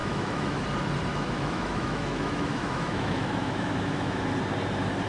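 Steady mechanical hum of trains standing idle at a station platform, with a few steady tones running through it.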